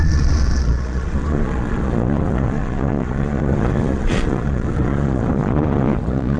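Wind buffeting the microphone and water rushing and splashing around a windsurf board sailing through choppy sea, with a series of short splashes as the board hits the chop.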